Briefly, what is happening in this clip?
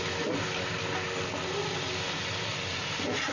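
Mixed vegetables and soya chunks sizzling as they fry in oil and masala in a large metal pot, with a metal ladle stirring and scraping through them and clinking against the pot now and then. The vegetables have just been added to the roasted masala.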